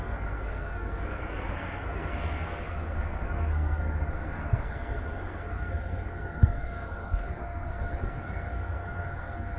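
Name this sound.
background noise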